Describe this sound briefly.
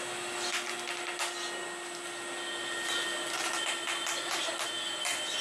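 House sparrows chirping and tapping at a mirror on a wooden ledge.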